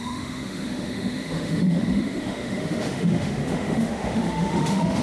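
London Underground S Stock train pulling away from the platform: its electric traction whine rises in pitch twice as it accelerates. Over it, a rhythmic clatter of wheels on the track gets louder as the train gathers speed.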